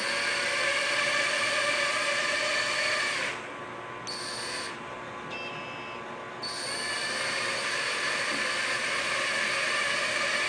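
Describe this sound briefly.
Small toy quadcopter drone's four electric motors and propellers whining at a high pitch.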